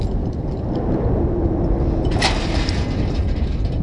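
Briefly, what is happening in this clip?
Wind buffeting an action camera's microphone high on an open chimney top: a loud, steady low rumble.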